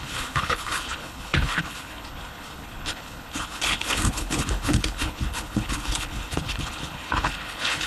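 A sharp knock about one and a half seconds in, then a run of small clicks and scrapes as a fillet knife cuts behind the gill of a walleye down to the spine, and the fish shifts on cardboard near the end.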